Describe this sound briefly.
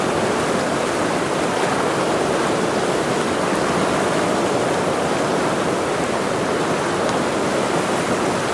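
The Ursul, a mountain river, rushing steadily.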